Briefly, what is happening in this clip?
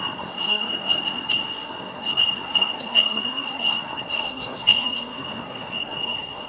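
A colony of bell miners (bellbirds) calling: many high, single-pitched 'tink' notes repeating and overlapping into a continuous chime-like ringing.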